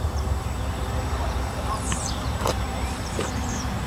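Low, steady rumble of wind on the microphone, with faint high bird chirps scattered through.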